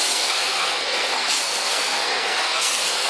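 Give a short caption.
Steady mechanical din of a running snack pouch-packing line (feeder, bucket elevator and packing machines).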